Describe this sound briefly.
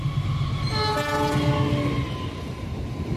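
KA Argo Wilis express train passing close by: the diesel locomotive's rumble builds as it approaches, its horn sounds three short blasts, and the coaches roll past with a steady rolling noise and a couple of sharp wheel clicks.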